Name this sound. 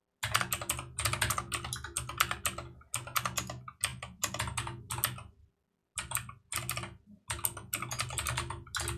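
keyboard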